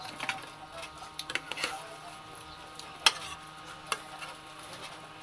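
Metal spoons and forks clinking and scraping on plates while eating, a few sharp clinks, the loudest about three seconds in, over a faint steady hum.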